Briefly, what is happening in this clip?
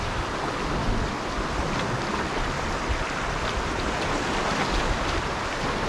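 Sea surf.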